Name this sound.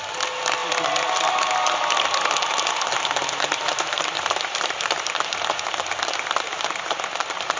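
applause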